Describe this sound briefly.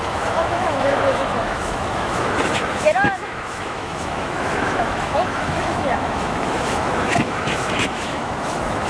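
Children's voices shouting and calling in the background, with no clear words, over a steady low rumble.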